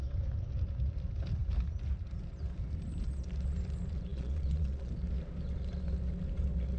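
Wind buffeting the microphone outdoors: a steady low rumble, with a few faint clicks over it.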